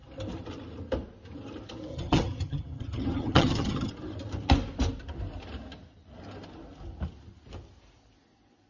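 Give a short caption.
Wooden kitchen drawers being slid open and pushed shut one after another, a sliding rumble broken by about eight sharp knocks as they bump closed.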